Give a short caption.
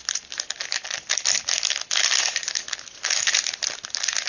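Plastic Z-Penrose cube (a 3x3 twisty puzzle) being scrambled by hand: quick bursts of clicking and rattling as its layers are turned, with short pauses between bursts.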